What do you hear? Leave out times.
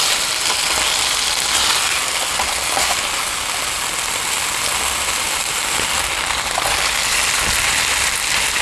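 Marinated meat sizzling and frying in a rectangular aluminium mess tin, with occasional light clicks of metal tongs against the tin.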